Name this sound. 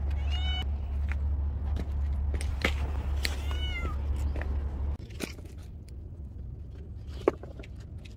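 cat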